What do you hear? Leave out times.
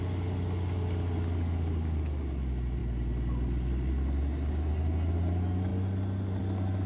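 Heavy diesel engine of earthmoving machinery running steadily.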